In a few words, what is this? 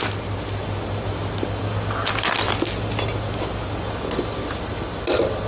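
bicycle tools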